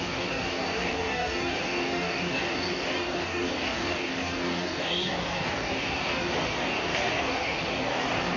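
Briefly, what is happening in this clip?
São Paulo Metro K-series train (K07) pulling out of the station: a steady rumble of wheels and running gear with a few steady tones over it.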